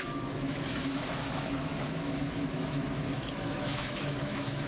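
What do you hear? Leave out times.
Water running steadily from a tap into a sink, over a steady low hum, with a couple of short knocks.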